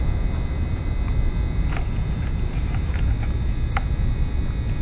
bicycle-parking area
愛知 豊田 noize
15 July